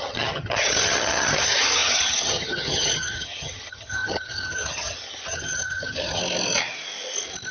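Electric rotary hammer chiselling a channel into a concrete wall for electrical conduit, run in about six bursts of roughly a second each with short pauses between, a steady high motor whine over the hammering.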